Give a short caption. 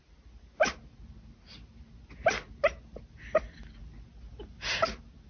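Sleeping dachshund barking in a dream.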